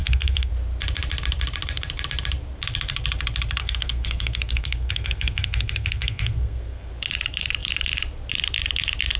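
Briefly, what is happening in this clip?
Typing on a Bakeneko60 mechanical keyboard with lubed Hyperglide Black linear switches, an aluminium plate and thick dye-sublimated PBT Cherry-profile keycaps: fast, steady key strokes.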